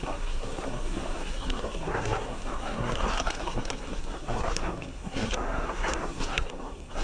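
Wind buffeting the microphone over a mountain bike's tyres rolling on a loose gravel trail, with frequent short rattles and knocks from the bike over stones.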